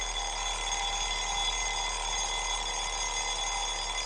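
Alarm clock ringing continuously at an even level, a bright steady sound made of several fixed high tones.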